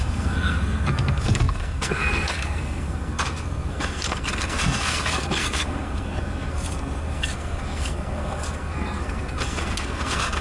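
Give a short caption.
Someone eating french fries in a car: three stretches of crackly rustling and chewing close to the microphone.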